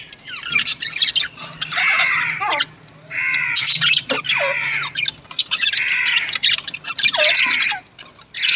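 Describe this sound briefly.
A group of budgerigars chattering.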